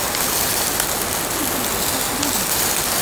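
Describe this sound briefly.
A steady rush of water underneath throughout.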